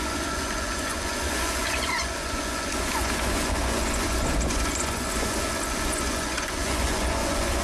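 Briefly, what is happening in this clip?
Rubber engine-bay hoses squeaking and rubbing as they are handled.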